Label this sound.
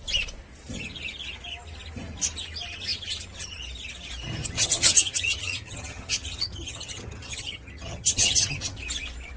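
budgie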